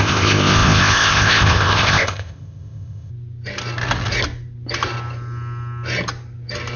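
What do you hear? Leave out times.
American Flyer 290 Pacific toy steam locomotive's electric motor and gearing running, freshly serviced with new brushes.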